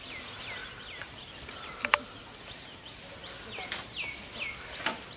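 Outdoor ambience: a steady high-pitched insect buzz, with a bird repeating short falling chirps, about four in a row early on and another run of about four near the end.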